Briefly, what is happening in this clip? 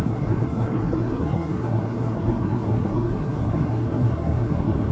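Steady cabin noise of an Airbus A330-900neo in flight: its Rolls-Royce Trent 7000 engines and the airflow make a constant low rumble with a faint steady hum in it.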